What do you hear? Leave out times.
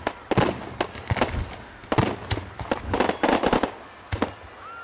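Fireworks display with fireball effects.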